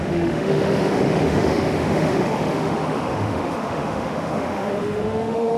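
A steady rushing noise with a faint motor hum underneath, its pitch drifting slowly upward in the second half.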